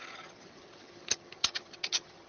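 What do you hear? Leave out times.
Sharp clicks, taps and clatters of small walnut blocks and metal marking tools (a steel rule, a combination square, a mechanical pencil) being handled and set down on a workbench.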